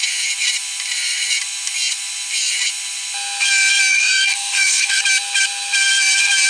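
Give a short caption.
Belt grinder running with a steady whine while a plum-wood hatchet handle is pressed against the abrasive belt, the sanding scrape coming and going as the wood is worked.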